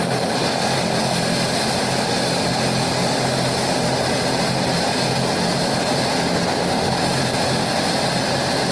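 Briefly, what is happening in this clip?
Bell 427 helicopter's twin turboshaft engines running steadily on the ground after startup, with a steady high whine and no change in level.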